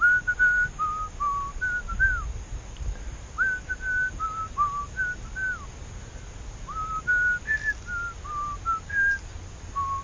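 A person whistling a tune: three phrases of short, held notes that step up and down in pitch, with brief pauses between phrases.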